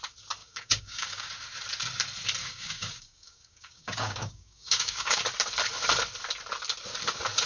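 Yellow bubble-padded paper mailer envelope rustling and crinkling as it is handled and opened, with a short quiet pause about three seconds in.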